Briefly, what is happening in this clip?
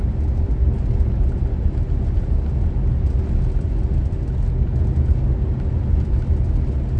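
Steady low rumble of a car driving at road speed, tyre and engine noise heard from inside the cabin.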